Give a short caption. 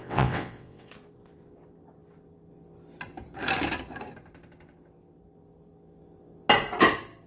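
Kitchen handling noises as a glass plate of potatoes on paper towel is picked up and moved: a few rustling, scraping bursts.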